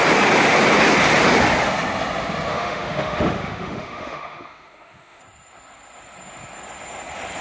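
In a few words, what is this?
passing train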